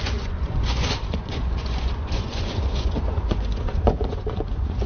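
Tissue paper crinkling and rustling as a sneaker is wrapped and handled in a cardboard shoebox, with the box lid being moved. A steady low rumble runs underneath.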